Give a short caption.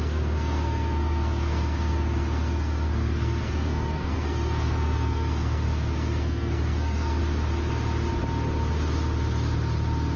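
A dive boat's engine running steadily at cruising speed as a constant low drone with a faint steady whine, under the rush of the churning wake.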